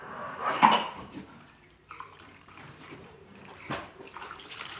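Water swishing and splashing, typical of washing or wiping a glass pane, with two sharp knocks, one about a second in and one about four seconds in.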